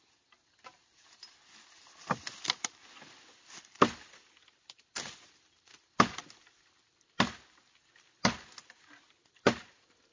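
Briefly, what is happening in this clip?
Repeated chopping.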